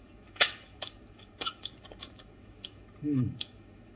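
A person chewing a mouthful of food with a series of sharp, wet mouth clicks and smacks, the loudest about half a second in, and a short falling "mm" hum about three seconds in.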